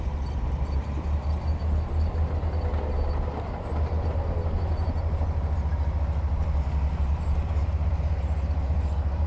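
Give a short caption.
Heavy diesel earthmoving machinery running steadily, a deep engine drone with a few brief knocks.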